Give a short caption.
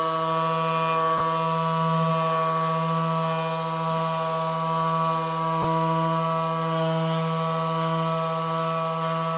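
Handheld electric massage gun running with a steady motor hum while pressed against the upper back, its level dipping slightly now and then.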